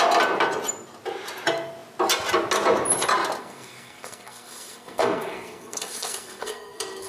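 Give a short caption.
A thin sheet-steel panel being handled and fitted against a car's bare steel door frame. Irregular clanks, taps and scrapes of metal on metal come through, several of them short ringing knocks.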